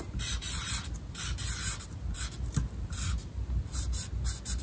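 Marker writing a word on paper: a run of short, faint strokes, irregularly spaced.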